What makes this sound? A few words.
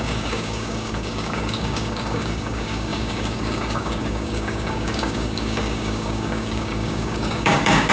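spatula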